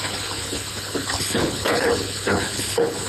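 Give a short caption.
An automatic handle-clip welding machine cycles while thin tinplate drum lids are loaded and taken out.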